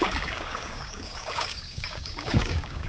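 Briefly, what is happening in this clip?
Kayak paddling: a double-bladed paddle dipping and pulling through the water.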